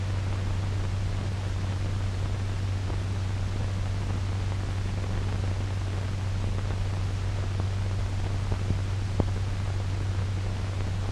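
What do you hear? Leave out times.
Steady hiss and low hum of an old film soundtrack, with a few faint crackles.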